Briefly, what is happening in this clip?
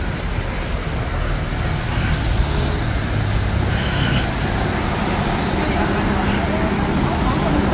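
Busy urban ambience.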